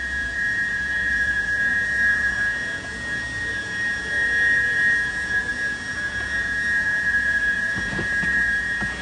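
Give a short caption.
A steady high-pitched whine made of two close, unchanging tones, over a faint low hum.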